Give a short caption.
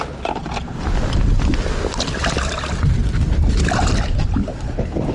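Handling noises on a bass boat: scattered knocks and clicks against the deck and the rustle of wet rain gear, over water sloshing against the hull.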